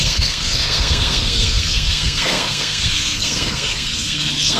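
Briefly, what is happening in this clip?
A large colony of small birds chattering, many short high chirps overlapping continuously, over a low rumble.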